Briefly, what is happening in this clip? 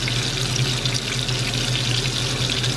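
Battered squid rings deep-frying in hot oil in a wok: a steady sizzle, with a steady low hum underneath.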